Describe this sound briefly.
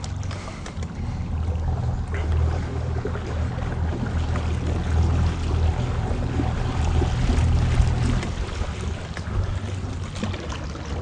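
A small boat motor pushing a canoe, running steadily with a low hum.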